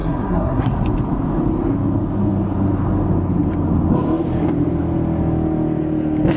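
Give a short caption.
Camaro SS 6.2-litre V8 heard from inside the cabin, running under load.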